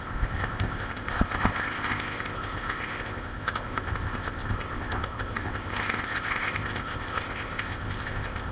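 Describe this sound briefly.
Mountain bike rolling over a grassy dirt trail.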